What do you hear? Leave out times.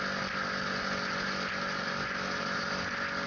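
Lambretta SX200 scooter's single-cylinder two-stroke engine running at a steady cruising speed while ridden, with rushing air over it.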